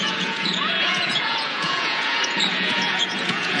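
Live basketball game sound in an arena: a ball dribbling on the hardwood court and the steady murmur of the crowd, with short squeaks of sneakers.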